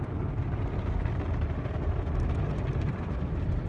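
Automatic car wash running over a car, heard from inside the cabin: a steady low rumble with the hiss of water and soap spraying onto the windshield.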